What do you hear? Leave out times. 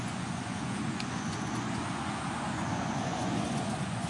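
Steady low rumble of distant motor traffic.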